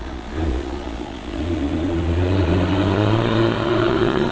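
A car driving past on the road, its engine note rising slightly as it accelerates and then fading away. A low thump comes just under half a second in.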